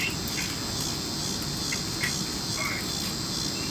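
A steady, high, pulsing chorus of insects singing in the eclipse darkness.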